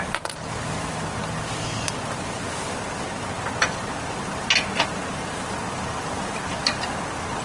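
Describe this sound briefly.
Irregular sharp metal clicks and clinks of a wheel nut wrench and steel wheel nuts as the nuts are loosened and spun off a car wheel.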